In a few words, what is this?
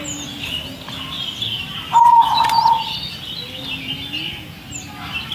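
zebra dove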